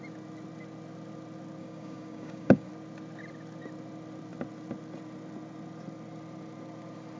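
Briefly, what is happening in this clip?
Steady low hum in a gosling brooder box.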